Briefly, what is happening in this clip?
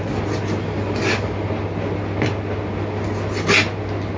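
Large kitchen knife slicing partly frozen beef into thin strips on a plastic cutting board.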